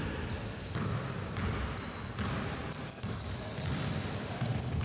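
Basketball being dribbled on a hardwood gym floor, a run of repeated bounces, with sneakers squeaking on the floor in short high squeals.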